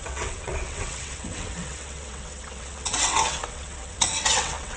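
Cooking utensils stirring vegetables and tofu through simmering coconut-milk curry in a pan, with scraping noises about three seconds in and a sharp clack of the utensil against the pan a second later.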